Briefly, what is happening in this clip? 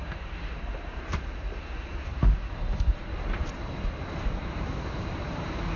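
Factory machinery running steadily: a low rumble with a thin, high, constant hum on top.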